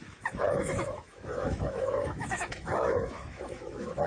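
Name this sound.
hyena and wild dogs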